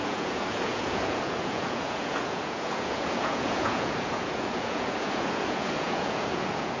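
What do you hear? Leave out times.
Sea waves surging and washing through the rock channels of a sea cave, a steady rushing of water.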